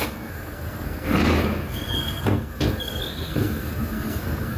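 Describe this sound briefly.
Chapati dough being kneaded by hand on a wooden counter: irregular knocks and thumps as the dough is pushed and pressed down against the wood.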